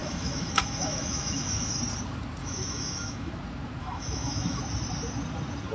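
Insect trilling in three high, steady bursts of about a second each, over a low background rumble, with a single sharp click about half a second in.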